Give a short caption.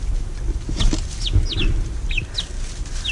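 Five-week-old chicks peeping, many short high cheeps scattered throughout.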